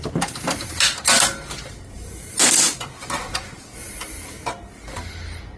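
Hands handling power-supply cables and plastic connectors inside a small PC case: scattered clicks and rustles, with three sharper clicks in the first three seconds.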